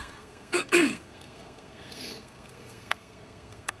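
A woman's brief laugh, two quick bursts falling in pitch about a second in, then a quiet outdoor background with two faint clicks near the end.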